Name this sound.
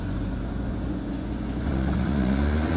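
backhoe loader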